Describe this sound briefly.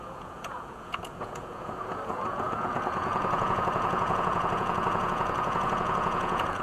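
A portable electric sewing machine running a zigzag stitch, its needle going up and down in rapid strokes.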